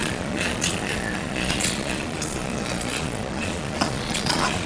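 A hand mixing and mashing rice with fried egg and onion on a stainless steel plate: soft squishes and a scatter of light clicks, over a steady low hum.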